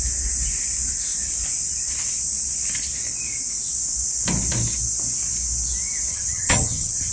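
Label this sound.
insects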